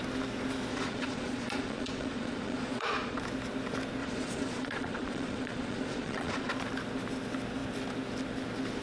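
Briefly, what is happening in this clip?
New flat cotton laces being threaded through the metal eyelets of old leather shoes: soft sliding and rustling with scattered light clicks and taps.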